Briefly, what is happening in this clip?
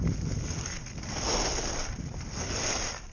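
Skis scraping and carving over packed snow, the hiss swelling and fading with each turn, with wind buffeting the camera's microphone.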